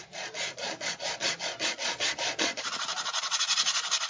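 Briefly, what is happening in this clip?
Rapid, steady sanding of metal, a dense scraping rub, in several stretches broken by a few short pauses.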